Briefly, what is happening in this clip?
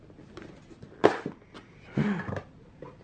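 Cardboard packaging handled by hand: light clicks and rustles of flaps and inserts.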